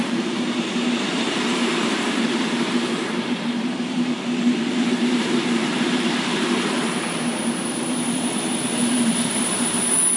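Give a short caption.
A diesel-hauled train of Halberstädter compartment coaches rolling in alongside the platform.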